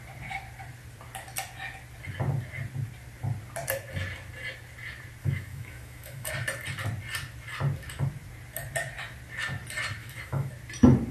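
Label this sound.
hex key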